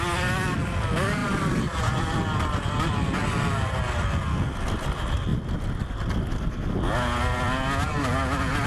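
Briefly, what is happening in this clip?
KTM 125SX's two-stroke single-cylinder engine, heard on board, revving hard and climbing in pitch again and again, dropping back as it shifts gear or rolls off, over a steady rumble.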